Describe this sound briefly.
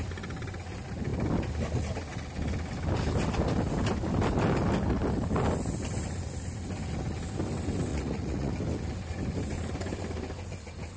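Wind buffeting the microphone over the steady low running of heavy diesel equipment: an excavator loading rock into a dump truck, with dump trucks working the road bed.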